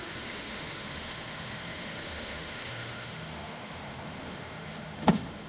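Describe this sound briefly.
Holden Commodore 3.6-litre V6 idling steadily, heard close over the open engine bay.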